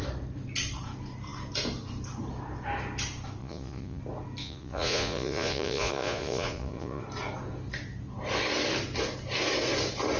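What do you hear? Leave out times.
Eating sounds: chopsticks and a utensil clicking against a glass bowl many times, with longer stretches of slurping and chewing of noodle soup a few times. A faint steady low hum runs underneath.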